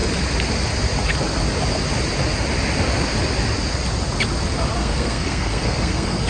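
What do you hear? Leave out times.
Steady seaside ambience: light wind and small waves washing against shore rocks, with a few faint clicks.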